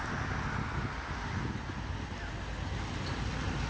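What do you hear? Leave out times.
Engine of a 1957 Chevrolet station wagon running as the car drives in and pulls closer, with a deep low rumble that grows slowly louder as it nears.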